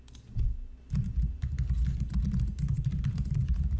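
Typing on a computer keyboard: a quick, dense run of keystrokes starting about half a second in, with a low thudding under the clicks.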